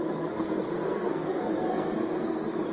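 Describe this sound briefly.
Kawasaki R142A subway train pulling into the station.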